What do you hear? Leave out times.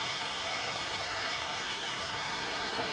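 CNC router spindle running with its bit carving a relief pattern into a solid wood door panel: a steady machine whine mixed with cutting noise.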